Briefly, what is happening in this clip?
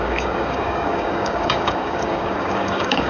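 Tomato and sardine sauce simmering in a nonstick pan, a steady bubbling hiss, with a few sharp taps and clicks of a wooden spatula against the pan.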